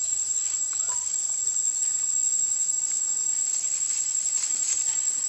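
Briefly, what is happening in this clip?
Forest insects droning in one steady high-pitched tone, with a couple of faint clicks.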